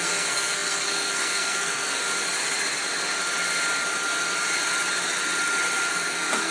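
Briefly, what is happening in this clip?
iRobot Roomba 530 robot vacuum running as it cleans: a steady whirr from its vacuum motor and brushes, with a constant high-pitched tone over it and a few faint clicks along the way.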